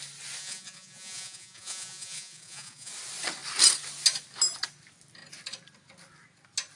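Metal clinks and clanks from hand work on a tractor's rear wheel hub and brake assembly, a cluster of sharp knocks about three and a half seconds in and a couple more near the end, over a faint steady low hum.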